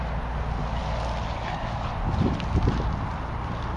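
Steady low rumble of wind on the microphone, with a few dull knocks a little past halfway as a spade is set into grass turf.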